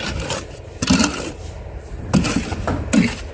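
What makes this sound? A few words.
hand tool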